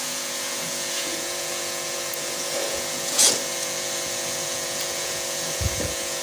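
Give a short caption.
A steady electrical hum.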